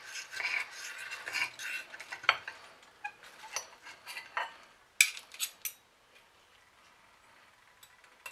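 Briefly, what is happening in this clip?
Knife sawing through the crisp breadcrumb crust of a fried chicken cutlet, crunching and crackling, with the blade and a fork clicking against the plate. A few separate clinks of metal on the plate follow, the last ringing briefly.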